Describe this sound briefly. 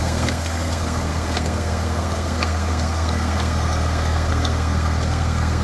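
Swaraj 744 FE tractor's three-cylinder diesel engine running steadily as the tractor pulls a rotavator through a flooded rice paddy.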